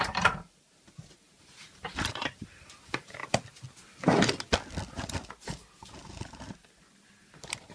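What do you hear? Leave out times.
Irregular knocks, clicks and clatters of wooden pieces and hand tools being picked up, moved and set down on a wooden workbench.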